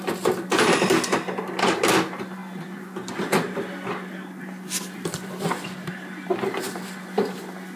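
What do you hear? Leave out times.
Hands working at a wire hamster cage, fitting a clip-on chew accessory inside.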